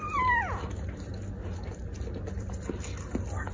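Newborn puppy crying once, a thin high squeal that slides down in pitch and lasts under a second, as the mother dog licks it clean. It is a sign the pup is starting to breathe. Faint wet licking ticks follow.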